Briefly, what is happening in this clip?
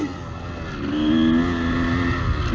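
Honda CR250R two-stroke single-cylinder dirt bike engine revving hard in four rising bursts, easing off between them.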